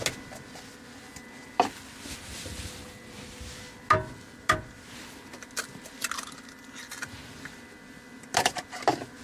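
An egg cracked on the rim of a mixing bowl: two sharp taps about three and a half seconds in, the loudest sounds, among scattered small clicks and knocks of a food tub and bowl being handled on a kitchen counter. A steady low hum runs underneath.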